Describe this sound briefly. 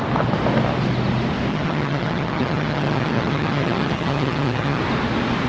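Catamaran's engine running steadily at low speed, a low even hum under wind noise on the microphone.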